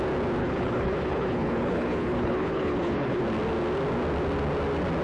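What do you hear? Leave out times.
Quadcopter's electric motors and propellers buzzing loudly in flight, picked up close by the onboard camera; the buzz holds steady with its pitch wavering slightly as the drone manoeuvres.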